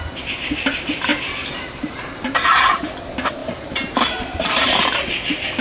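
Irregular clinks and knocks of cooking utensils, an iron wire-mesh roti holder among them, being worked at a clay stove, with two louder bursts of noise about two and a half and four and a half seconds in.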